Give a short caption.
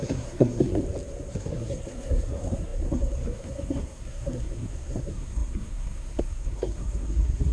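Small irregular taps and splashes of water against a kayak hull, with a low wind rumble on the microphone.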